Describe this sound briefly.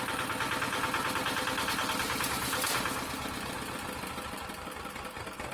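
Small single-cylinder diesel engine running with a fast, even knocking beat.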